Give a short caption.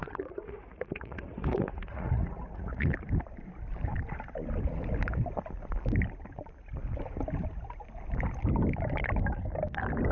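Muffled gurgling and sloshing of lake water heard from underwater, with irregular dull thumps.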